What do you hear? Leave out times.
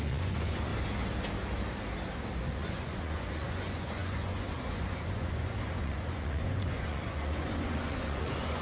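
City street traffic noise.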